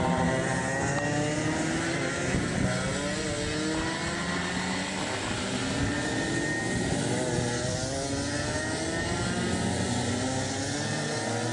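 Several racing kart engines revving up and down as the karts pass around the circuit. Their rising and falling notes overlap throughout.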